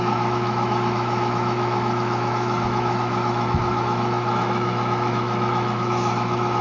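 Cabela's Carnivore #22 electric meat grinder running steadily under load, its motor giving an even hum as it grinds chicken giblets and pushes them out through the plate. There is one brief knock about halfway through.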